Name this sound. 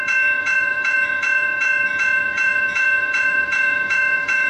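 crossing bell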